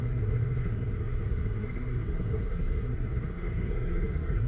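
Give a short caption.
Ultralight trike's 40-horsepower Japanese engine running steadily at low power.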